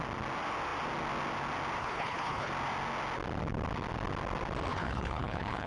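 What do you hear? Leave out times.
Loud, steady noise of a Top Fuel dragster heard from its cockpit camera: the engine and rushing air.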